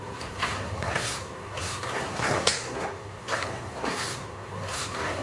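Repeated high roundhouse kicks in a white cotton karate uniform: four sharp cracks, as the bare foot slaps the partner's raised hand and the uniform snaps, with swishes of cloth between them.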